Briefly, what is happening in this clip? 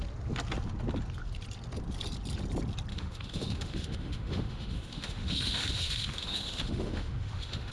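Wind rumbling steadily on the microphone while a fishing kayak rocks on ocean chop, water sloshing against the hull, with a few short knocks.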